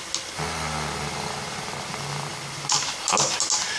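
Computer mouse and keyboard clicks while a colour is picked in a code editor: one click just after the start, then a quick run of five or six sharp clicks about three seconds in.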